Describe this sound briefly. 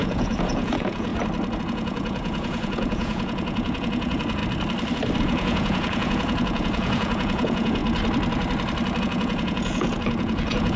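Penn Fathom star-drag conventional reel being cranked as a hooked yellowtail is wound in, the gears giving a steady mechanical whir.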